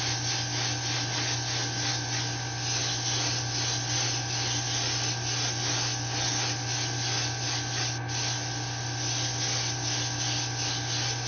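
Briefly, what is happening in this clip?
Airbrush spraying paint inside a hobby spray booth with the booth's fan running: a steady hiss over a constant low hum, broken by a few brief dropouts.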